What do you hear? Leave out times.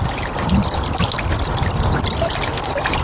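Garden-pond waterfall: water trickling off a mossy stone ledge in thin streams and splashing steadily into the pond.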